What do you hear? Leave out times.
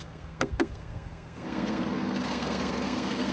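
A few brief knocks as polystyrene infill blocks are fitted between precast concrete floor beams.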